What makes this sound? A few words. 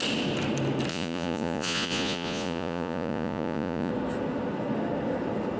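pen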